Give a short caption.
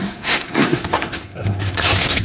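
Foil lid of a cup ramen bowl being peeled back and plastic seasoning sachets crinkling and rustling in the hands, in short irregular bursts.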